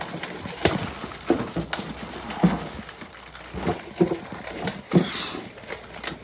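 A sealed plastic bag of makeup being handled and opened: irregular light knocks and rustles, with a short burst of crinkling plastic about five seconds in.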